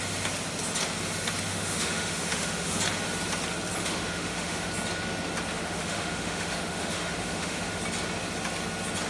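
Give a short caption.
Ryobi 3302M two-colour sheetfed offset printing press running: a steady mechanical hum with light, repeated clicks.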